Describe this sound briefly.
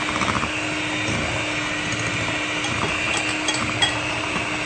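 Electric hand mixer running at a steady speed, its beaters churning thick cake batter in a glass bowl as mashed banana is mixed in. A constant motor hum with occasional light clicks.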